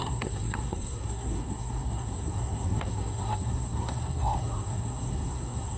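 Steady high-pitched insect drone in the background, with a few faint clicks and one short chirp about four and a half seconds in.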